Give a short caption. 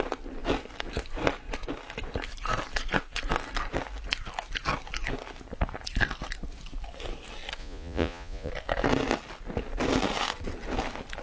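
Crunching and chewing of matcha-dusted shaved ice, bitten and chewed close to a clip-on microphone. The crunches are dense and irregular.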